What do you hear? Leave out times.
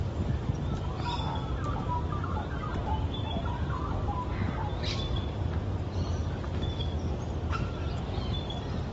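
Wild birds calling in bushland.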